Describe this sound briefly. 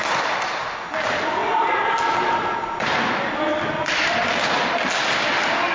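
Ball hockey play on a hard gym floor: repeated sharp clacks and thuds of sticks and ball, with players calling out.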